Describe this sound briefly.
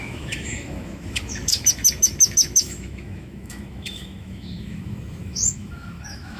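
A caged rambatan paruh merah (red-billed rambatan) calling.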